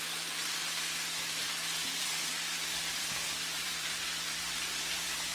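Freshly added chopped vegetables sizzling in hot oil in a kadai over a medium flame: a steady, even hiss.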